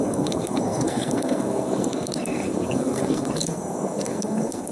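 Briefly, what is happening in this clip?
Eating crab by hand: chewing and biting, with small clicks and cracks of crab shell being pulled apart.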